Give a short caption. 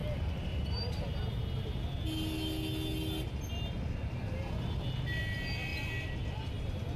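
Gridlocked street traffic of auto-rickshaws and cars, engines running in a low steady rumble, with vehicle horns honking several times and a crowd of voices talking.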